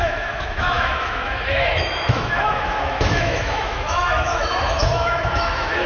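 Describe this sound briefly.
Rubber dodgeballs repeatedly smacking and bouncing on a wooden gym floor and against players, many irregular impacts, mixed with players calling and shouting to each other, echoing in a large gym.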